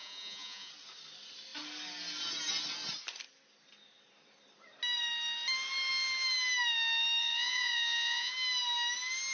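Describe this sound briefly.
Power tool working wood: a high motor whine that wavers in pitch as it is loaded.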